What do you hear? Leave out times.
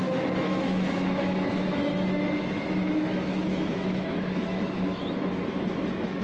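Melbourne Metro electric suburban train pulling out of a station and accelerating away.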